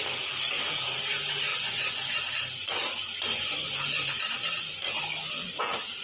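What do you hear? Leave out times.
Thick onion-tomato masala sizzling in oil in a metal pan as it is stirred and cooked down with a metal spatula, with a steady sizzle and scattered sharp clicks and scrapes of the spatula against the pan.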